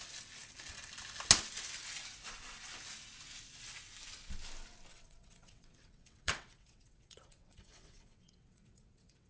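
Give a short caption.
Cellophane shrink-wrap crinkling and tearing as it is peeled off a plastic DVD keep case.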